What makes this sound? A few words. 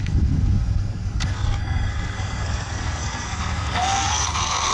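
RC car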